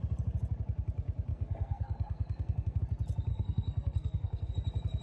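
Motorcycle engine idling close by, a steady low pulse of about a dozen beats a second.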